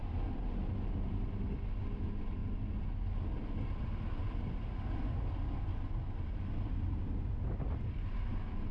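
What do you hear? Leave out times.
2017 Subaru BRZ's stock 2.0-litre flat-four at full throttle, heard inside the cabin, held near 6,700 rpm in third gear.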